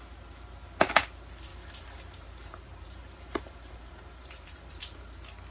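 Handling sounds from a small satin evening bag being turned over and opened: two sharp clicks in quick succession about half a second in, a smaller click a little past halfway, and faint rustling.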